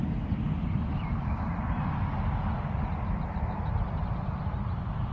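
Open-air background of a low, uneven wind rumble on the microphone and a steady distant hum, with a few faint bird calls and a short run of quick, faint ticking notes a little past the middle.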